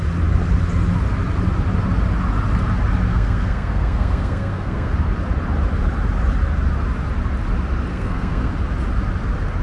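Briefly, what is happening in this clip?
Steady low rumble of outdoor background noise, with faint distant voices.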